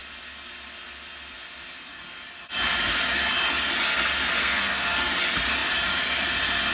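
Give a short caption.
Handheld electric mixer whipping cream in a stainless steel bowl.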